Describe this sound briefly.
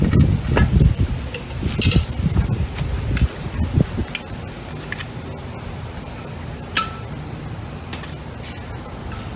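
Cast-iron Dutch oven set down on pavers and charcoal handled with metal tongs at a charcoal chimney.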